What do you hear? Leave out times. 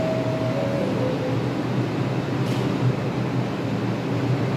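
New York City subway train running through the station.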